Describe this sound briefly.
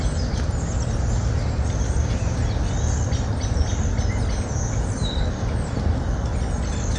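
Outdoor field ambience: a steady low rumble of wind on the microphone, with faint, scattered bird chirps.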